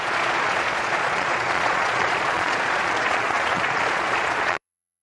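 Audience applauding steadily, then cut off abruptly near the end.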